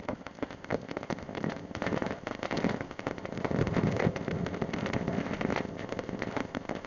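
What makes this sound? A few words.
ambience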